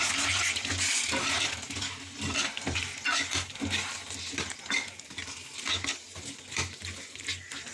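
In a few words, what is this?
frying pan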